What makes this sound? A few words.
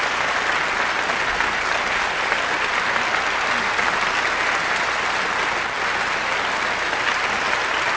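audience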